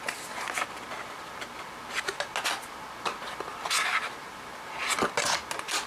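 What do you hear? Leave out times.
Handling sounds of cards and a small spring bar tool being taken out of a cardboard watch box: quiet rustles and light taps with scattered sharp clicks.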